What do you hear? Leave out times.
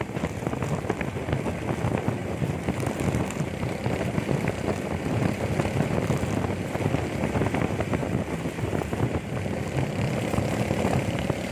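Steady wind rushing over the microphone of a moving vehicle, with its engine running underneath and no change in speed.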